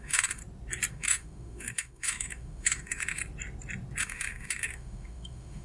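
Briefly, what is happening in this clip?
Fingernails tapping and scratching on a small glazed ceramic bowl: a quick, irregular run of bright clicks and ticks, some with a short ring.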